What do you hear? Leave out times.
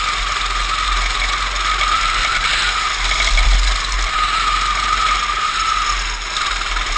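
Baja mini bike's small single-cylinder engine running while riding over rough grass, its pitch rising and falling with the throttle.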